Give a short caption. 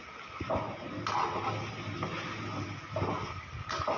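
Elephant foot yam cubes frying in masala in a steel kadhai: a steady sizzle.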